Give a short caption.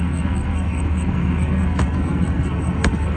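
Steady low rumble of a moving vehicle.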